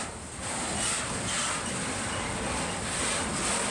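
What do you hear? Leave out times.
Container wagons of a freight train rolling past close by: a steady rumble of steel wheels on rail with irregular clicks over the rail joints, and a thin high-pitched ring throughout.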